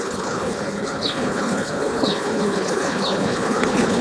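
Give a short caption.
Steady buzzing of many honeybees flying at a hive entrance.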